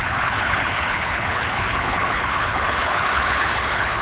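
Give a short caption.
Crickets chirping in an even, pulsing rhythm over a steady low rumble.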